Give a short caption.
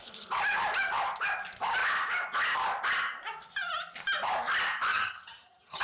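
Yorkshire terriers barking: quick runs of loud, high-pitched barks with short pauses between them.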